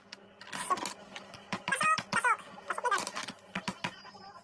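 Small hammer tapping on a pin tool to drive the pins out of a metal watch bracelet, a few scattered sharp taps. About two seconds in there is a brief, louder wavering pitched sound.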